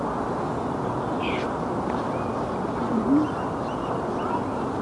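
Steady outdoor background noise with a few short, faint bird chirps. A brief low call a little after three seconds in is the loudest moment.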